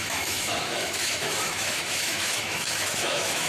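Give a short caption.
Large scissors cutting through a four-layer fold of newspaper.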